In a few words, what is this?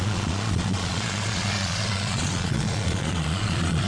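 vehicle engine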